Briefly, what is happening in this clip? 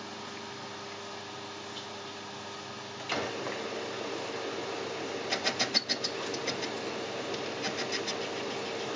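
Metal lathe running, an insert tool turning a pin between chuck and tailstock centre.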